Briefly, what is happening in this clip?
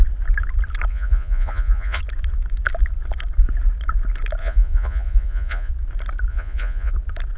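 Lake water splashing and sloshing around a dog swimming, heard from a camera strapped to its back.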